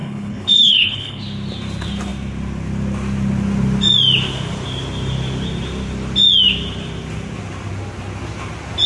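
Javan grey-throated white-eye (cucak gentong, opior jawa) calling four times, a few seconds apart: each call a short, sharp note that falls in pitch. A low steady hum runs underneath.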